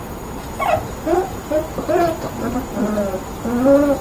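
Two-week-old Borzoi puppies whimpering: a run of six or seven short whines starting about a second in, the loudest one near the end.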